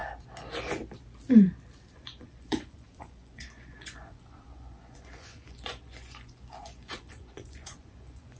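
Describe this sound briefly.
Close-up eating sounds: chewing and mouth clicks over a mouthful of bibimbap, with a metal spoon clinking and scraping in a ceramic bowl.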